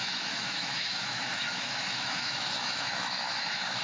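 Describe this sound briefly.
AgustaWestland AW139 helicopter's twin turbine engines running steadily on the ground: a loud, even rush with a steady high whine that does not change.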